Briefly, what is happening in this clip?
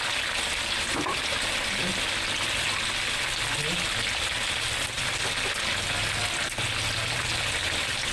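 Chicken pieces deep-frying in hot oil in a metal wok, a steady sizzling hiss. A few sharp clicks stand out during the first two-thirds, as a metal spatula turns the pieces in the wok.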